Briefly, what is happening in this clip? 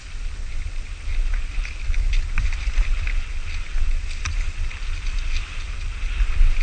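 Mountain bike riding along a trail.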